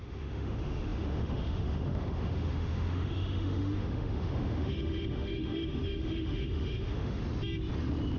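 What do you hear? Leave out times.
Bajaj Pulsar 220F single-cylinder motorcycle engine running steadily at road speed, with wind rushing past the bike-mounted camera.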